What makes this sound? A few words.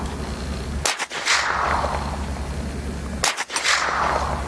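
rifle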